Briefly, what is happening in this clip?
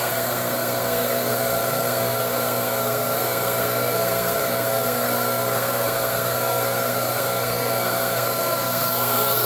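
1983 Hurco KM3 CNC mill cutting.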